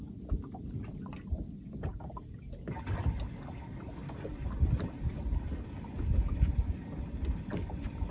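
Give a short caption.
Uneven low rumble of wind and small waves slapping against a bass boat's hull, in irregular surges, with scattered light clicks.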